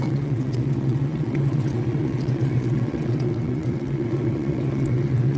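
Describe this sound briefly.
Pork belly pieces with ginger and garlic frying in a steel wok, with a metal spatula scraping and clacking against the wok at irregular moments as they are stirred. A steady low hum runs underneath.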